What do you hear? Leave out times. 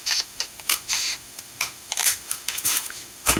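Scissors snipping through black cardstock in a run of short, sharp, irregular cuts, with some light paper rustling.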